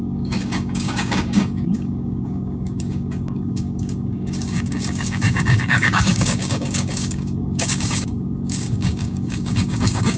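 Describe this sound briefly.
Kitchen knife cutting a whole mackerel into steaks on aluminium foil: irregular bursts of scraping and crinkling as the blade saws through the fish and presses into the foil, over a steady low hum.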